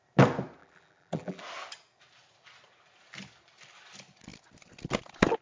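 A heavy frozen water balloon set down on a table with a thunk, followed by a softer knock about a second later. From about halfway on, scissors snip and cut through the rubber balloon, with a run of short sharp clicks.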